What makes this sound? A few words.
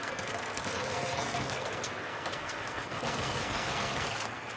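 forestry mulcher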